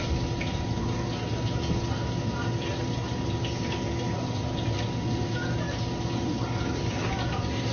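Steady room noise, a low hum with hiss and a thin constant tone, with faint small rustles and mouth sounds of two people eating soft tacos.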